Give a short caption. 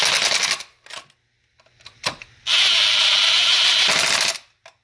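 A power tool runs down the bolts of a new engine oil cooler with a fast, rattling run.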